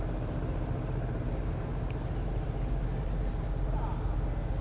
Gushan, Kaohsiung - Port next to the park